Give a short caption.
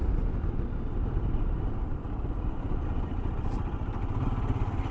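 Royal Enfield Himalayan's 411 cc single-cylinder engine running at low speed as the motorcycle rolls slowly into a toll lane.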